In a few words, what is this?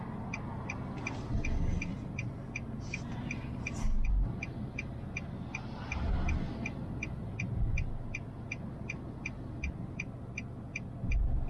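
ticking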